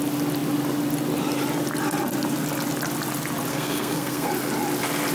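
Egg drop soup simmering in a frying pan on a stove: faint, irregular bubbling and small ticks over a steady low hum.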